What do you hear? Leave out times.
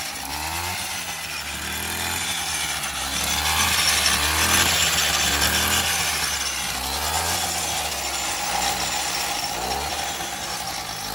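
Small engine of a Mofa moped running just after being pedal-started, revved up and down several times.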